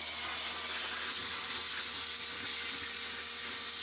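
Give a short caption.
High-pressure water jet from a pressure-washer lance blasting clay out of a rock cavity: a steady, unbroken hiss and spray, with a faint steady hum underneath.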